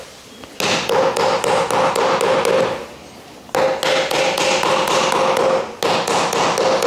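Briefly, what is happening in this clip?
A mallet knocking wooden shelf slats into place in quick runs of rapid taps, with pauses between the runs.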